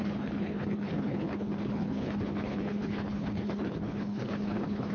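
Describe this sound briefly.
Motorboat underway at a steady speed: a steady engine drone with the rush of wind on the microphone and water along the hull.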